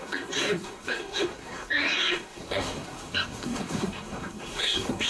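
A litter of five-day-old piglets suckling at a sow, giving short high squeals, one longer and louder about two seconds in and several close together near the end, over the sow's low, repeated grunts.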